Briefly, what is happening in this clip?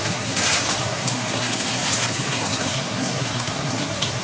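Hot oil in a kadai sizzling and bubbling steadily as sliced onions and curry leaves fry in it for a tadka (tempering), with scattered small pops and crackles.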